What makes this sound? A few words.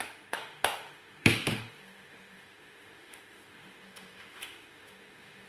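pomegranate tapping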